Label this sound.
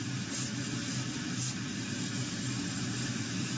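airbrush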